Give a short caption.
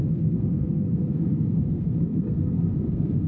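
Airbus A320 cabin noise heard inside the cabin at a window seat during the climb: a loud, steady roar of the engines and airflow, mostly deep, with faint steady tones above it.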